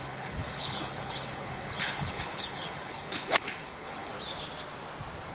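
Golf iron striking the ball in a full swing: one sharp, short crack of impact about three seconds in.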